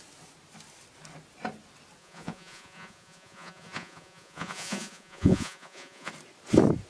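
Scattered light clicks and knocks, then two heavier thuds about five and a half and six and a half seconds in.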